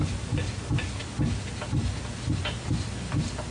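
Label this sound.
grease gun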